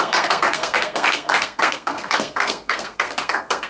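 A small audience clapping: a fast, irregular patter of individual hand claps that cuts off suddenly at the end.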